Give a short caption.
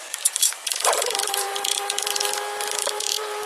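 Tractor engine running steadily.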